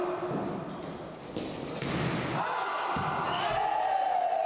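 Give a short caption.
Volleyball rally in a gym: the ball smacked by hands and thudding on the floor, with players shouting and calling.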